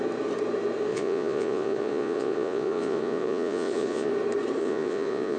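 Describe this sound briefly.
Pfaff 1245 industrial walking-foot sewing machine: its clutch motor hums steadily throughout while the needle stitches in repeated short runs as the pedal engages the clutch.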